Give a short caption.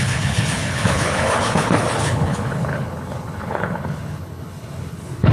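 Aerial fireworks shells bursting.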